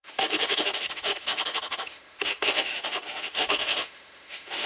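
Pen scratching across paper in long writing strokes, with brief pauses about two seconds in and again about four seconds in.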